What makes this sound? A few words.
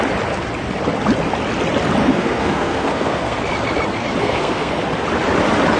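water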